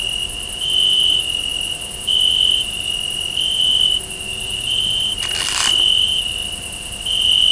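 Steady high-pitched insect trilling, like crickets, swelling a little more than once a second. About five and a half seconds in, a DSLR camera shutter clicks once.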